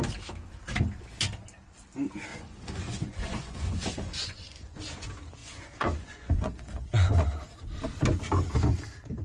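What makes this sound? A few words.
boat hull knocks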